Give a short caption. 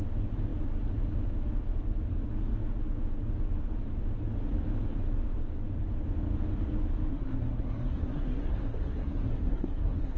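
Steady in-cab drone of a 2016 Mercedes-Benz Sprinter 519 CDI minibus cruising at motorway speed: its 3.0-litre V6 diesel running under a constant load, mixed with tyre and wind roar.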